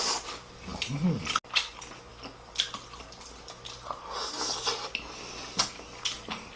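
Close-miked eating: wet chewing and lip-smacking of braised hairtail, with scattered light clicks of chopsticks on the dishes.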